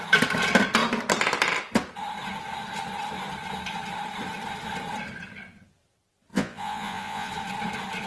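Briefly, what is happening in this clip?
Toy washing machine running with a steady whir. It cuts out and starts again several times.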